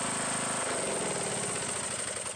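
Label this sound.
lawn tractor engine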